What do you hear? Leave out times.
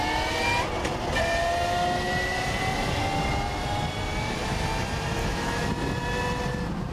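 Electric motorcycle's motor and gearbox whining under hard acceleration, the pitch rising with speed.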